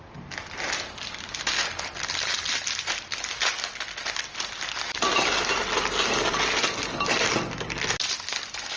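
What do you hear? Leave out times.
Plastic Oreo biscuit packet crinkling and rustling as biscuits are tipped from it into a glass jar, with biscuits clinking against the glass.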